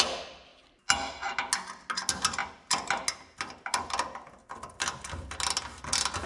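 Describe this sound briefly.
Ratchet wrench clicking in quick runs as it tightens the mounting bolt of an LED work light's bracket, with brief pauses between runs.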